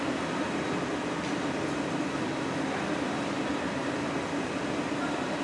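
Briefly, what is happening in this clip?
The steady roar of a glassblowing hot shop: gas-fired glory holes and furnace burners running with ventilation fans, an even rushing noise with a steady low hum under it.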